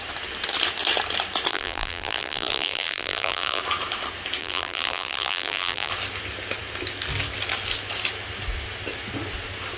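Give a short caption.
A foil-lined plastic wrapper crinkling and tearing as it is handled and opened by hand, in irregular bursts of crackling with quieter pauses between.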